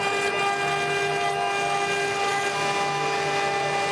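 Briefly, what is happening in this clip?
Spindle of a 9018 desktop CNC router running steadily while its tapered engraving bit carves a relief into wood: a steady high whine with cutting noise on top.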